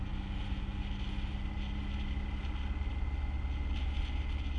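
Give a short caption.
BMW motorcycle running at town speeds, its engine under a heavy low rumble of wind on the camera microphone.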